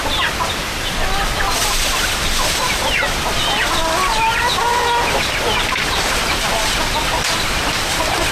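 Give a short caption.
A flock of chickens clucking and calling while feeding.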